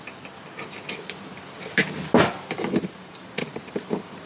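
Metal clicks and clinks of a spanner on the preload nut at the rear of an Emco Unimat SL lathe spindle, as the nut is tightened to hold the spindle together. There are two sharper knocks about halfway through, then lighter clicks until near the end.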